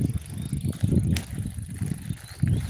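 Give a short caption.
Wind rumbling on the microphone while riding a bicycle along a dirt forest trail, mixed with tyre noise from the ground.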